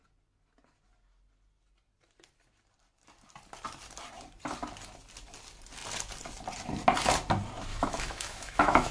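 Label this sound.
paper wrapper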